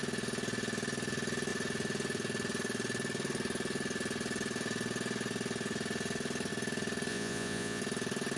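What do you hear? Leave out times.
Small boat engine running at a steady speed, its pitch unchanging throughout.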